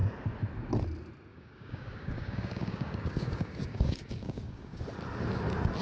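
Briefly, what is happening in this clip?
A clothing zipper pulled in several short, scratchy strokes.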